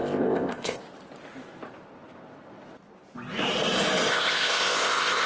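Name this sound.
shop vacuum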